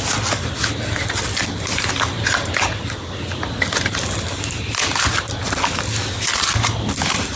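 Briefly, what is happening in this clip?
Hands pressing together, kneading and stretching a mass of soft clay slime. The slime gives irregular sticky crackles and tearing sounds as it is pulled apart and folded, in clusters of sharp clicks.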